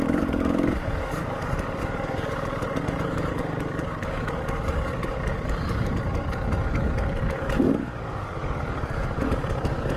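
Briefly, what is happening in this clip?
Floodwater rushing over a river crossing, an even roar of water.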